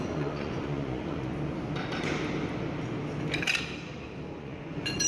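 Bearing puller's forcing screw grinding steadily as it is turned with a wrench, drawing the input shaft bearing off an Eaton transmission's input shaft. A metallic clink comes just before four seconds in, and a louder, ringing clink near the end as the bearing comes free.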